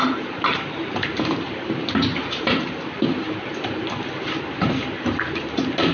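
A hand squelching and slapping raw chicken leg pieces through a thick yogurt-and-cornflour marinade in a steel bowl. The wet slaps come irregularly, a few to the second, with the loudest near the start and near the end.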